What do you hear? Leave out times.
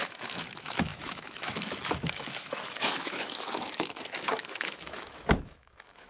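Rustling and crinkling of a bag and its contents being handled, with scattered small clicks and knocks.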